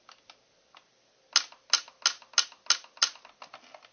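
Ellex Ultra Q Reflex YAG laser firing a quick run of shots into the vitreous to vaporize floater debris, each shot a sharp click. The clicks come about three a second, starting about one and a half seconds in, with a few fainter clicks near the end.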